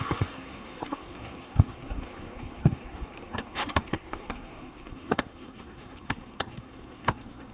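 Hand tap threading a bored hole in a steel part held in a lathe chuck: scattered sharp metallic clicks, roughly one a second, as the tap is turned and cuts.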